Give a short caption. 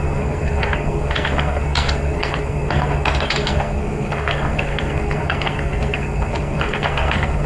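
Computer keyboard typing: quick, irregular runs of keystroke clicks with short pauses between them, over a steady low hum.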